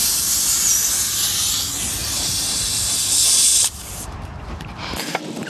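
Pressurised air hissing out of a car tire through the freshly reamed puncture hole, cutting off suddenly about four seconds in.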